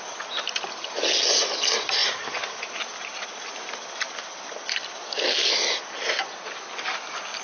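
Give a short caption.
Close-up eating sounds of rice soup: wet chewing and mouth clicks.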